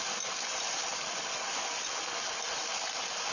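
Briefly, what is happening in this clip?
Pieces of trout frying in oil in a skillet: a steady sizzle, with a few sharp light clicks as a wooden spatula turns the pieces and lifts them out of the pan.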